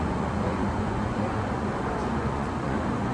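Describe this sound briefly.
Steady rumble and hum of a Roosevelt Island Tramway aerial cabin riding on its cable, heard from inside the cabin.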